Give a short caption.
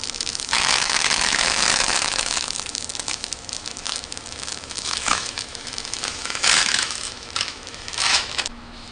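Clear plastic protective film being peeled off a PC case's glass side panel, crinkling and tearing.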